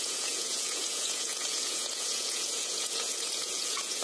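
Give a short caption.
Sliced onions sizzling steadily in hot oil in a large pot.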